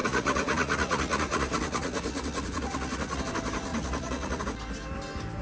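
Coloured pencil scratching on hot-pressed watercolour paper in rapid back-and-forth shading strokes, several a second. It drops to a quieter, softer scratching about four and a half seconds in.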